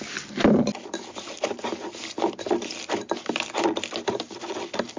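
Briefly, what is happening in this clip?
Slime being pressed, poked and stretched by hand.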